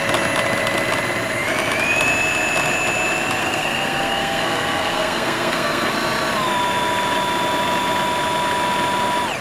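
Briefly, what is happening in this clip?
Small electric food processor running steadily, puréeing a wet Thai curry paste, its motor whine stepping in pitch a couple of times as the load changes.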